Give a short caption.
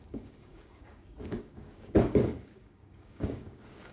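Handling noise from a nylon tent carry bag and a cardboard box: a few rustling thumps.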